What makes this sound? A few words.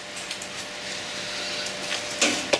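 welder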